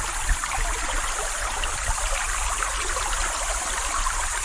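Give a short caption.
Shallow stream running and trickling over small flat stones, a steady rush that grows gradually a little louder.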